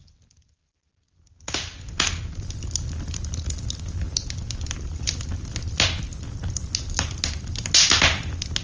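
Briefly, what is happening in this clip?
Burning firewood and embers crackling: scattered sharp pops over a low steady rumble.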